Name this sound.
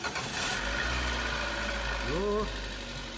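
car engine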